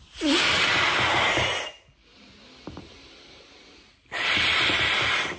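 A man blowing hard into a disposable glove to inflate it like a balloon: two long forceful breaths of rushing air, each about a second and a half, with a quieter breath between them.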